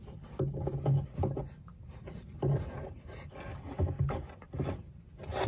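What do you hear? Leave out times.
A puppy panting in short, uneven bursts.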